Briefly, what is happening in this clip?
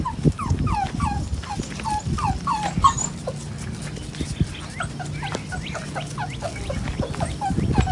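Five-week-old Labrador retriever puppy whimpering.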